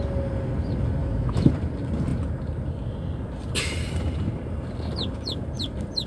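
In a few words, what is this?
chicken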